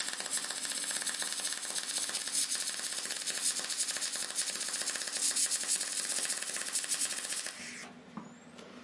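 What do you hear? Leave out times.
Deca Decastar 150E MIG welder with shielding gas laying a bead on steel: the arc crackles in a fast, steady stream.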